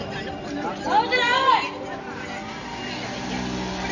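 Street ambience of people chattering and traffic, with a loud voice calling out, rising and falling in pitch, about a second in.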